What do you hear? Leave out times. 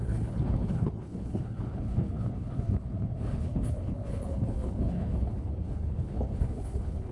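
Bombardier Incentro tram running on its rails, heard from inside the passenger saloon: a steady rumble with occasional clicks from the wheels.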